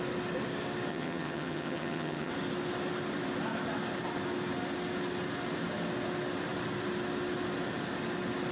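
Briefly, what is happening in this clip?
Citizen A20VII CNC Swiss-type lathe running under power: a steady mechanical drone of motors and pumps with a few constant tones, one low and one high and thin.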